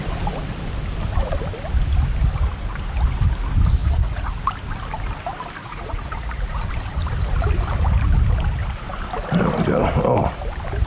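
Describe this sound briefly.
Shallow creek water running over rocks.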